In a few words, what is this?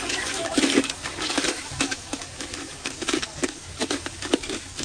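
handling noise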